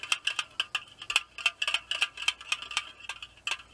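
A utensil clinking rapidly and unevenly against a bowl, about five or six light ringing clicks a second, as ingredients are stirred together.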